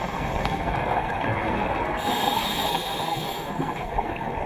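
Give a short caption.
A scuba diver breathing through a regulator underwater.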